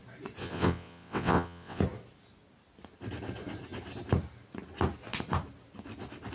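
Scratch-off lottery ticket being scratched: irregular short scrapes and taps, with a brief pause just before halfway.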